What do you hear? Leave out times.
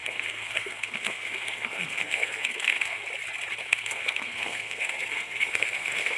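Steady splashing and sloshing of pond water from a seine net crowded with pangasius catfish thrashing at the surface, with a constant dense crackle of small splashes.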